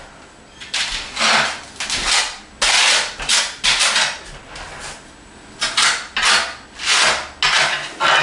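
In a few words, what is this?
trowel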